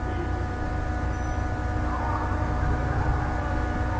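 Steady background hum and hiss with several constant tones, unchanging throughout.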